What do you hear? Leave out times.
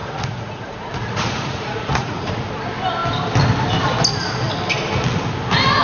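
Indoor volleyball rally: the ball struck sharply several times amid players' shouts and calls.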